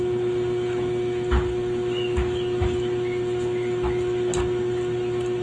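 Steady electrical hum, with a few faint clicks as eggshell is picked off a boiled duck egg by hand.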